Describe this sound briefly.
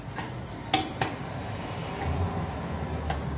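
A spatula scraping and knocking against a white saucepan as thick chocolate custard is stirred, in a quick run of clicks and scrapes.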